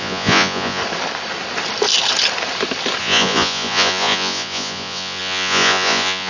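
Footsteps on a forest floor of moss, needles and twigs, with a few irregular snaps and crackles underfoot.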